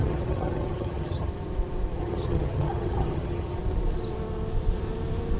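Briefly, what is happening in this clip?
Honey bees buzzing at a busy hive entrance, many wingbeats overlapping into a steady, slightly wavering hum.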